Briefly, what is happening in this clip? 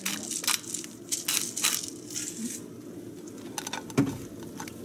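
Pepper mill grinding black pepper.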